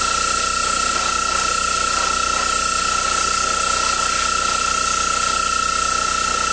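Gravity-feed airbrush spraying a light coat of paint, a steady, even hiss of compressed air with the air kept on throughout. A steady high tone and low hum run underneath.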